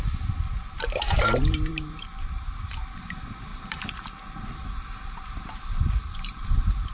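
Thick stew sloshing and squelching as it is ladled into a bowl, with a few light clicks and a short voice sound about a second in.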